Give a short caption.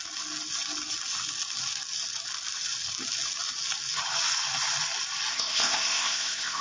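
Crabs sizzling in sauce in a hot wok, with a metal spatula scraping and knocking against the wok as they are stirred and turned.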